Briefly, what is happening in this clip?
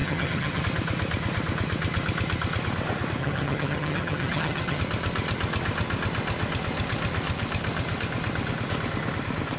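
Single-cylinder Kubota diesel engine of a walking hand tractor running steadily while the tractor works through a flooded rice paddy, with rapid, even firing beats.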